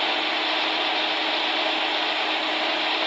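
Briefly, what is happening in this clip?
Steady hiss of the recording's background noise with a faint low hum underneath; no speech.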